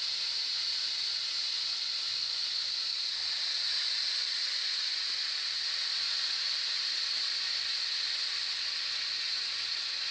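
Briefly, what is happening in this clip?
Marinated chicken pieces frying in hot oil in a pan: a steady, loud sizzle.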